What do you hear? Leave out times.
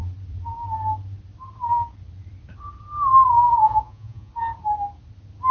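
A person whistling a slow, wandering tune. About eight clear notes, two of them long and sliding downward, the rest short.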